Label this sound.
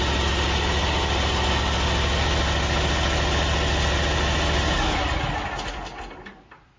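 mower engine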